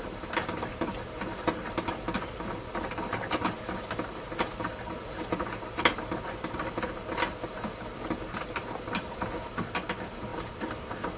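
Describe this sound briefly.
Butane-fired model steam boiler heating up, with irregular ticks and crackles over a steady hum, while pressure has yet to build.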